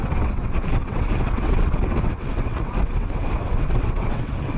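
Wind buffeting the microphone of a head-mounted camera: a low, uneven rumble that rises and falls in gusts.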